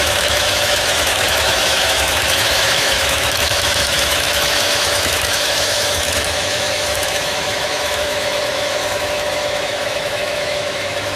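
HO scale model freight train of pipe-loaded cars rolling past on the track, its metal wheels clicking and rattling rapidly over a steady hum, slowly fading as the train goes by.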